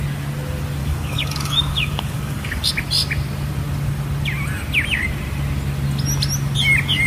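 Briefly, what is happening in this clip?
Wild birds chirping and calling, in short scattered chirps and quick sweeps, over a faint steady low hum.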